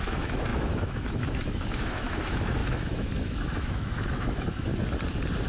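Hardtail mountain bike tyres rolling fast over snow and frozen dirt, a loud, steady rushing noise, with wind buffeting the microphone and small knocks from the bike over the rough trail.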